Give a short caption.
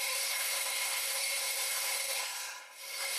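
A few sharp metallic clicks.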